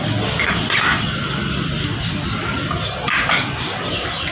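A few faint, short clicks of a spoon against a steel bowl and plate, in two pairs about half a second in and about three seconds in, over quiet room hiss.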